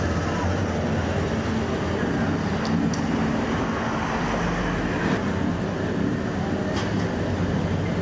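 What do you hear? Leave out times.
Busy street traffic: motorbikes and cars running past, engines steady.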